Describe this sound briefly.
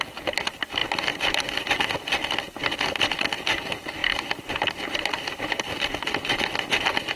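Footsteps walking through thick dry leaf litter: a continuous rustling crunch with frequent sharp crackles.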